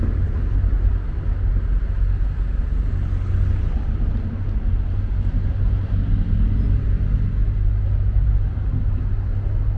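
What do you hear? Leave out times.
Street traffic.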